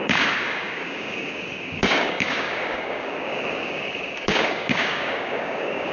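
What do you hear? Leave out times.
A 12-shot, 500-gram consumer firework cake firing.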